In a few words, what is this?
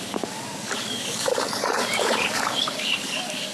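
poultry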